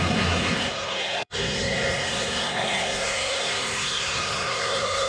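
Angle grinder cutting into a steel jeep bumper: a loud, steady grinding hiss with a high whine. It cuts out for an instant about a second in, then runs on.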